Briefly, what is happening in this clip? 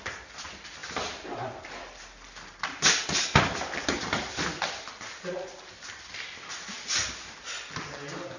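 Light kickboxing sparring: boxing gloves and shin-guarded kicks landing as irregular slaps and thuds.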